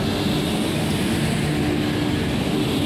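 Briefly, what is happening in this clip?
A train runs past.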